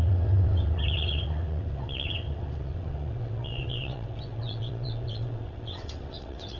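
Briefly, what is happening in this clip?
Birds chirping.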